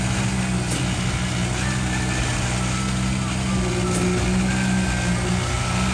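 A heavy truck engine runs steadily on a concrete job site with an even low hum, under a wash of site noise and a couple of brief clicks.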